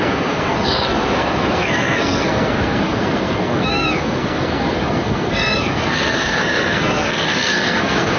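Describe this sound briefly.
Ocean surf washing steadily.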